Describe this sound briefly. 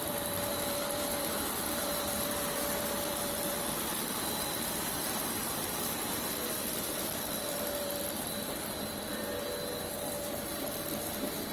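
Machinery of a dry pet food production line running, with electric motors and screw conveyors making a steady mechanical din and a steady high whine.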